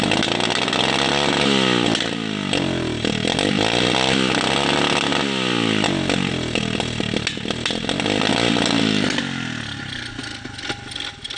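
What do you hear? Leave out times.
Small dirt bike engine revved again and again, each rev rising and falling in pitch.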